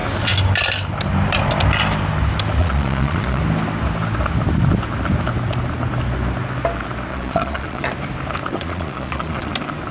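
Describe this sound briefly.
Pot of soup cooking over a wood fire: a steady low rumble under scattered clinks and crackles.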